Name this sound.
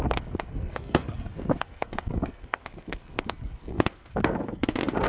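fireworks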